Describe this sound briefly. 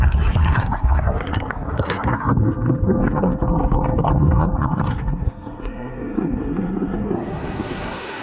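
Dull underwater sloshing and bubbling as a whole raw chicken is dunked and washed in a stream.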